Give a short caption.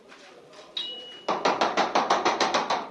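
Rapid tapping and knocking from a hand tool worked at the foot of a granite door frame during fitting: a slower run of light taps.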